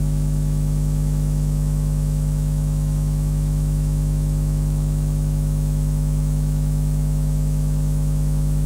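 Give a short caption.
Steady low electrical hum made of several unchanging tones, with a faint hiss over it: mains hum and noise on an otherwise silent soundtrack, with no sound from the filmed scene.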